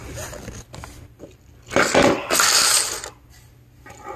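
Handling of a plastic toy cassette and its foil and paper packaging on a tabletop: a sharp clatter about two seconds in, then about a second of crinkling rustle.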